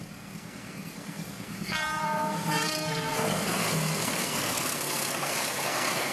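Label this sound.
train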